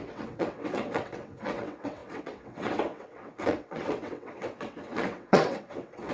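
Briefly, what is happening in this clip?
Hoover front-loading washing machine turning its drum in the prewash: wet laundry and water slosh and slap inside in an irregular patter.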